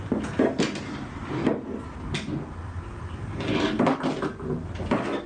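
Hard objects being handled and set down on a wooden cabinet shelf: a series of irregular knocks and clatter, loudest about three and a half seconds in.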